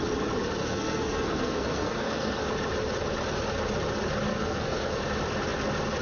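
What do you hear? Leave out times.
Tractor engine running a Vermeer TM disc mower on a test run after a drive-pod rebuild.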